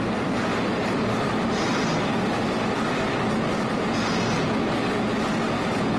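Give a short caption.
Metal-cutting machine tools running in a machine shop: a loud, steady mechanical din.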